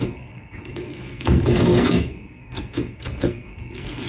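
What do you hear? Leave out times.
Irregular mechanical clicks, knocks and clatter from an Olivetti Summa Prima 20 mechanical adding machine. First its plastic body shell is unclipped, lifted off and set down.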